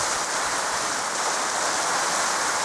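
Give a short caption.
Small pea-sized hail falling heavily, a dense steady hiss of hailstones pattering on surfaces.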